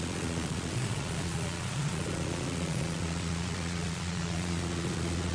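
Spinforce Wash Master RWM164 automated rug washing machine running: a steady hiss of water spraying onto the rug over a low, steady machine hum.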